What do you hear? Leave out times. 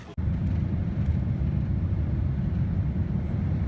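Jet airliner cabin noise.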